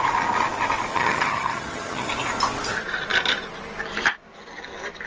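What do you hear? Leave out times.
Metal spoon scraping around steamed idlis in an aluminium idli mould plate to loosen them, with a few light clicks of spoon on metal.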